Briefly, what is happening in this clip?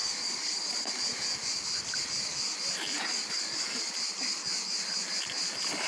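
Steady high-pitched insect chorus, with a couple of faint clicks.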